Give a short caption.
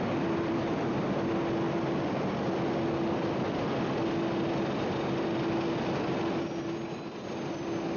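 DAF 95 XF truck's straight-six diesel running as it pulls a loaded bulk cement tanker trailer away, a loud steady rushing noise with a hum that keeps breaking off and coming back.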